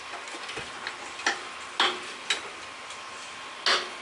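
Sharp metal-on-metal clicks and taps, about five of them at irregular spacing, each with a short ring, as the rusted foot brake pedal of a 1969 Honda CT70 is worked at to free it from its shaft.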